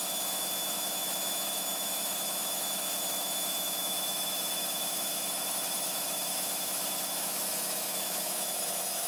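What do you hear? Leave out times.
Samsung front-loading washing machine running a rinse-and-spin cycle set to 1000 RPM while standing on rubber anti-vibration pads: a steady mechanical hum with a thin, high whine held at one pitch.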